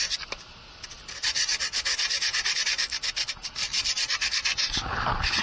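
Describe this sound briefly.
Soldering iron tip being rubbed back and forth on sandpaper, a scratchy scraping in long runs with short pauses, to clean the tip so it will heat and take solder.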